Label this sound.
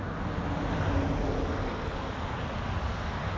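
vehicle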